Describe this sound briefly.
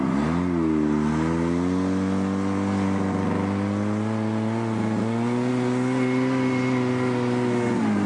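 Snowmobile engine running under way, heard from aboard, its pitch rising and falling with the throttle and dipping sharply a few times as it eases off and picks up again.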